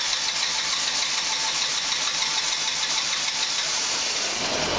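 Generac standby generator's engine running just after being started by switching its control panel to manual; near the end a deeper rumble and a steady hum come in as it settles to running.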